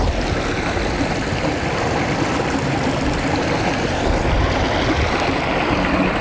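A nearby stream rushing steadily, a constant even water noise.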